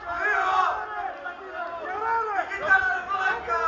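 A group of men's voices shouting loudly, several at once and overlapping, with long held calls.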